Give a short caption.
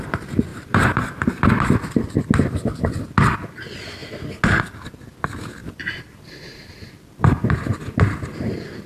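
Writing on a board by hand: a run of short, sharp taps and scratchy strokes, faint.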